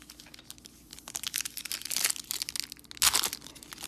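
Trading card pack wrapper being crinkled and torn open: a run of crackling, with a louder crackle about three seconds in.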